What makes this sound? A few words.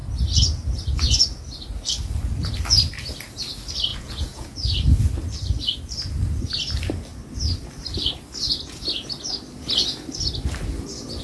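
bird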